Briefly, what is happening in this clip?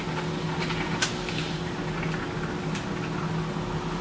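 Canned expanding spray foam being applied around a window frame: scattered light clicks and sputters.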